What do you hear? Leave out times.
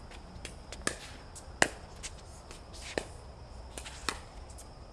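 Pickleball paddles hitting a plastic pickleball back and forth in a rally.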